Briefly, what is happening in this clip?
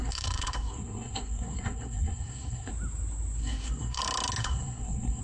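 Hand ratchet clicking in short runs as it tightens the crankshaft bolt of a Predator 212 engine, with the piston held against compression by rope packed into the spark plug hole.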